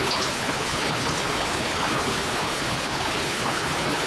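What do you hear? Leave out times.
Steady rain falling, with individual drops ticking here and there against the hiss.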